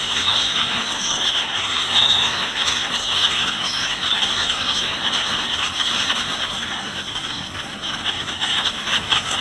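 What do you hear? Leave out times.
A large flock of small dark birds calling all at once.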